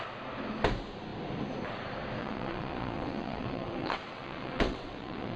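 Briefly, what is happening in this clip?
Hockey play in a rink: a steady background rumble broken by about five sharp cracks of sticks and puck.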